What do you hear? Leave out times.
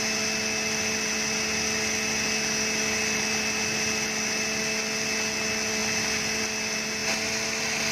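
Electric drill running steadily while sandpaper is held against the spinning steel pin of a blind rivet to grind it down.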